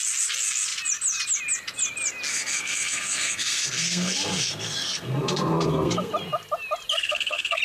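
Birds chirping and trilling in the bush. Partway through, a lower sound with a clear pitch rises and falls. Through the second half comes a steady run of short repeated calls, about four a second, with a falling trill over them.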